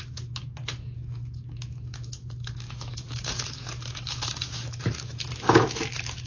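Thin clear protective plastic film crinkling and tearing as it is peeled off a laptop charger's power brick, a run of small crackles and clicks with a louder rustle about five and a half seconds in.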